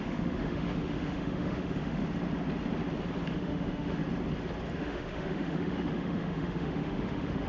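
Steady low drone of a boat's outboard engine, mixed with wind buffeting the microphone.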